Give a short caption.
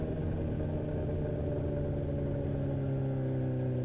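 Straight-piped sport bike engine running, its note falling slowly as the bike slows.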